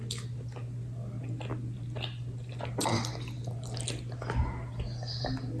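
Close-up mouth sounds of someone eating rice with their fingers: faint wet chewing and small smacks and clicks, one louder smack about two and a half seconds in, over a steady low hum.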